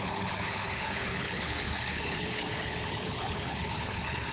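A battery-powered ride-on toy fire truck driving on wet asphalt: a steady low hum from its electric drive motors, with a faint whine and the rumble of its plastic wheels.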